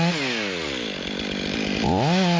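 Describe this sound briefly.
Stihl MS 500i fuel-injected two-stroke chainsaw cutting into a poplar trunk. The engine speed rises and falls again and again as the chain goes in and out of the wood.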